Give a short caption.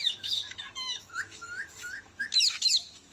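Indian ringneck parrot giving bursts of high, rapid chattering squawks, with short pauses between the bursts.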